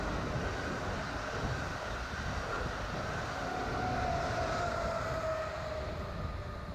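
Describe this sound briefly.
Amtrak Acela Express high-speed trainset passing close at speed: a loud rush of wheels on rail and moving air, with a steady whine that slowly falls in pitch.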